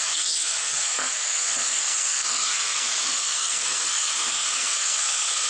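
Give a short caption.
Handheld angle grinder running continuously with an abrasive disc, grinding weld remnants off a steel flat bar. Its steady high whine changes tone several times as the disc is pressed into the steel and eased off.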